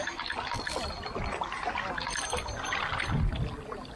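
Small waves lapping and trickling against the rocks at the water's edge, with many small irregular clicks and splashes. A brief low rumble comes about three seconds in.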